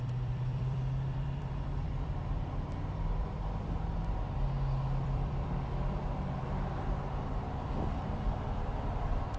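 Ford 6.7 L Power Stroke turbodiesel V8 pulling the truck along under throttle, heard inside the cab: a steady, loud low engine drone with turbo and intake noise from a Stage 2 aftermarket cold-air intake. The drone breaks off briefly about three and a half seconds in and then resumes.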